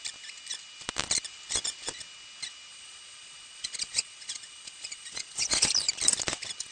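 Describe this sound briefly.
Wooden modelling tool scratching and clicking against a small clay sculpture as little arcs are carved into it, in short scratchy strokes.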